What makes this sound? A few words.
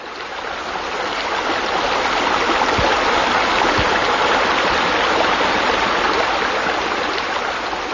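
water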